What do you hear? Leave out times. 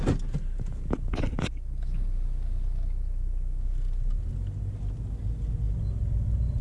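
In-cabin sound of a 2015 Buick Encore's 1.4L turbocharged Ecotec four-cylinder on a test drive: a steady low engine and road rumble. The engine note rises as the car accelerates and drops back several times, as at gear changes.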